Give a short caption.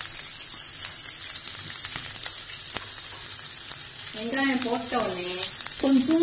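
Chopped onions sizzling as they fry in hot oil in a non-stick pan, stirred with a wooden spatula, with a voice heard at times in the background.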